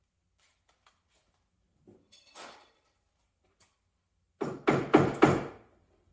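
Sharp knocks on the cedar-strip kayak hull: four quick strikes, then two more about a second later, after a few faint clicks and a rustle.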